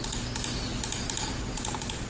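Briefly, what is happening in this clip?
Computer keyboard and mouse clicking.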